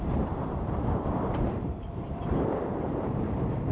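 Wind rushing and buffeting over the camera microphone, with low rumble from a Carbon Quest velomobile rolling along a paved bike path.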